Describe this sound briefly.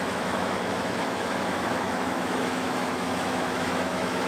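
White 195 Workhorse tractor's diesel engine running steadily under load, powering a New Holland FP230 pull-type forage harvester that is chopping alfalfa and blowing it into the wagon.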